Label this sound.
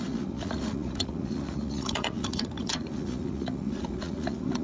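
metal clinking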